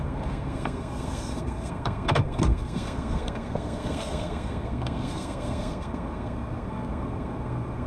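Pickup truck engine running at low speed, heard from inside the cab as the truck reverses, a steady low hum. Two sharp knocks come close together about two and a half seconds in.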